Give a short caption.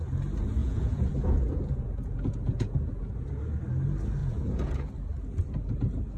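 Four-wheel-drive vehicle driving on a muddy track, heard from inside the cab: a steady low engine and road rumble with frequent short knocks and rattles.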